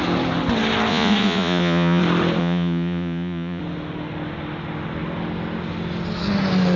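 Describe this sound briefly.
GT3 race cars at speed on track, several engines heard at once.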